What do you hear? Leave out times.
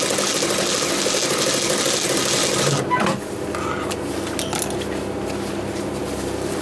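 Industrial sewing machine stitching a seam at speed.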